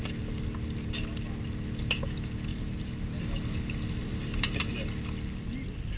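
Metal spatula and fork clinking and scraping against a large frying pan while serving fish into a plastic bowl: a few sharp, scattered clicks over a steady low hum and faint voices.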